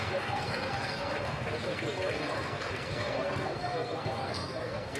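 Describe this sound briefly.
Ambience of a basketball game in a large gym: a basketball bouncing on the hardwood court and a few sneaker squeaks under steady chatter from spectators and players.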